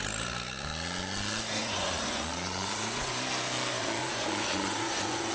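Off-road 4x4's engine revving hard under load as it climbs out of a mud pit, its pitch rising and falling several times.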